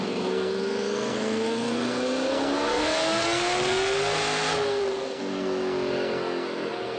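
Twin-turbo C8 Corvette's V8 making a full-throttle pull on a chassis dyno. The engine note climbs steadily in pitch for about five seconds with a rising turbo whistle above it. The throttle then closes and the engine drops back to a lower, steady run as the rollers spin down.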